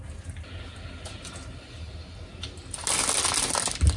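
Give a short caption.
Chef's knife cutting chikuwa into pieces on a wooden cutting board.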